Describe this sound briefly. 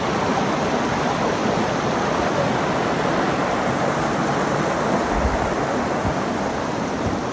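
Rushing water of a small rocky creek running over stones and little cascades.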